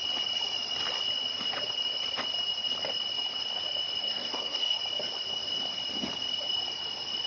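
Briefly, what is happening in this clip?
Rainforest insect chorus: a steady, high-pitched drone of two even tones that holds without a break.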